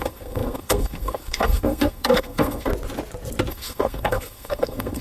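A hand screwdriver backing out the screws of a Roland MC-505 groovebox's metal bottom panel: small, irregular clicks and taps of metal on metal.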